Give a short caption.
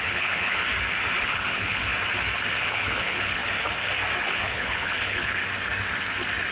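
Chicken pieces deep-frying in hot oil in a pan.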